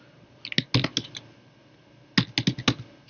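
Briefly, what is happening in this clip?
Keystrokes on a computer keyboard, typing a few keys at a time in several short bursts with pauses between them.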